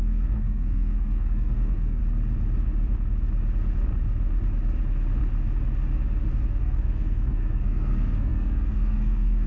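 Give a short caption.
Motorcycle engine running at a steady road speed, heard under heavy wind rumble on the microphone.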